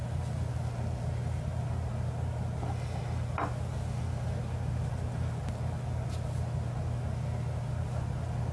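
Steady low mechanical hum, with a single sharp metallic click about three and a half seconds in as a small steel bike-cog part is set down on the wooden workbench.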